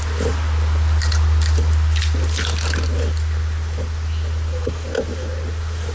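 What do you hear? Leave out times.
Scattered small clicks, taps and crackles close to the microphone, over a steady low hum.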